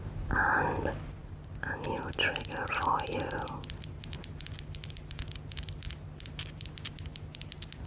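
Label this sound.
fingernails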